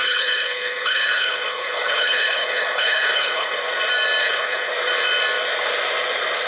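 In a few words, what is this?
model train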